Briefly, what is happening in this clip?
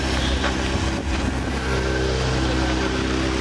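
A car engine running at a steady pitch.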